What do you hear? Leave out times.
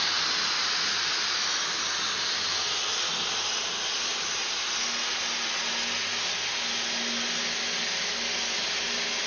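Electric die grinder with a pink mounted grinding stone running against a forged steel scroll.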